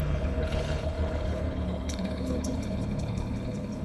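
A low steady drone and rumble, joined about halfway through by a rapid, even ratchet-like ticking of about seven clicks a second that stops near the end.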